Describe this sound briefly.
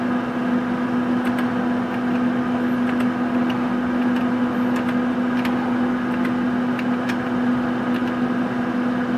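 Steady hum and hiss from powered-up bench test instruments, pitched low with a few fainter higher tones, and a few faint scattered ticks.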